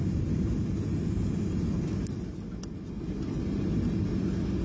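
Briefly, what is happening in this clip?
Passenger-cabin noise of a Boeing 737 landing: a steady deep rumble of engines and airflow on final approach, with a faint high whine.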